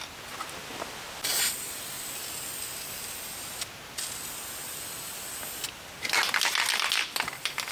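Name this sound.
spray can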